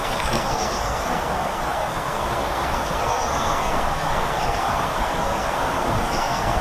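Outdoor lakeside ambience: a steady background hiss, with small birds chirping faintly now and then.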